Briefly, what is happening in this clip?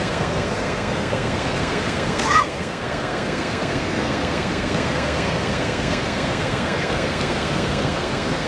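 Steady, even rushing noise of three distant MH-53E Sea Dragon helicopters flying in formation, with no distinct blade beat.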